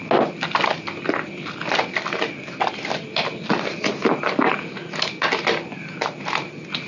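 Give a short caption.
Hands squeezing and kneading a soaked, mushy bar of Asepso soap in thick lather, giving a run of irregular wet squelches and crackles.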